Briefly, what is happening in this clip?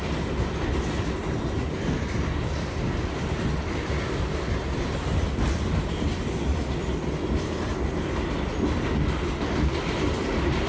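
Kawasaki-built R62A subway train running along the track, heard on board: a steady rumble with wheels clicking over rail joints.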